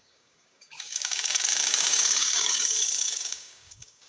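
Sewing machine running a fast burst of stitches through gathered fabric for about two and a half seconds. It starts about a second in and winds down just before the end.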